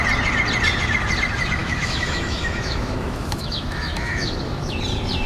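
Small birds chirping outdoors. A fast, steady, high trill fades out about one and a half seconds in, followed by short, quick, falling chirps.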